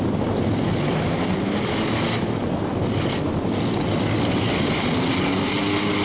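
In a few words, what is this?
van engine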